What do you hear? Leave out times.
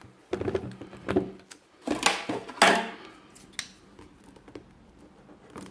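Plastic wrapping on a paperback book being cut with scissors and a knife and pulled off, crinkling and rustling in irregular bursts.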